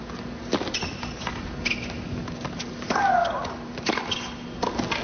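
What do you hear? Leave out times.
Tennis rally.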